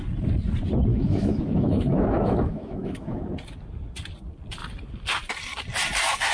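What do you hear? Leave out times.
Cordless drill spinning an ice auger through lake ice.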